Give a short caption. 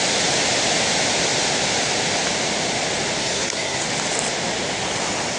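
Steady rushing noise outdoors.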